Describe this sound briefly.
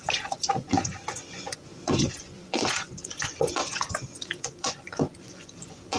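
Hands turning and rubbing raw chicken drumsticks in a wet marinade in a ceramic bowl: irregular wet squelches and slaps, some in quick clusters, with short pauses between.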